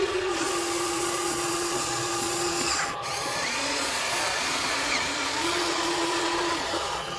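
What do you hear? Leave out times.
Small electric motor of a toy vehicle whining, its pitch sagging and stepping back up several times, with fainter higher steady tones alongside.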